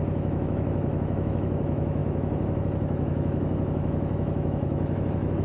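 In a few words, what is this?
motorcycle engine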